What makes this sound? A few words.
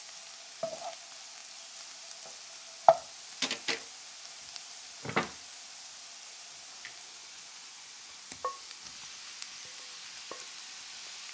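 frying pan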